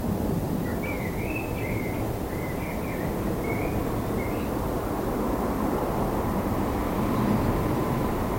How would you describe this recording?
A 20 minute mindfulness meditation following the breath. Recorded employing a matched pair of Sennheiser 8020s either side of a Jecklin Disk and a Sound Devices 788T.